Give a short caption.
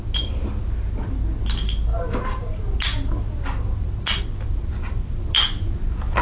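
Sticks of blackboard chalk clinking against one another as they are dropped and stacked, each landing as a sharp, high, ringing clink.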